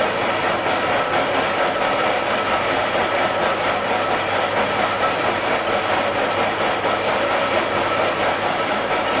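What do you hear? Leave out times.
Milling machine face-milling a metal workpiece held in a vise: steady cutting and drive noise with a constant whine.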